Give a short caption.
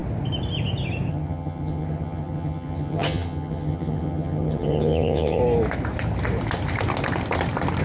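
Golf club striking the ball off the tee.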